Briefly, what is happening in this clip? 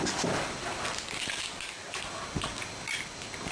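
Border Collie puppy moving about on a wooden floor close by.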